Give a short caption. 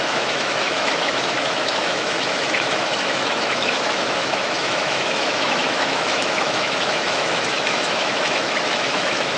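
Steady running, splashing water in a home pond, unchanging throughout, with a few faint brief clicks.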